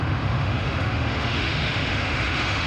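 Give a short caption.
Boeing 767 jet airliner landing.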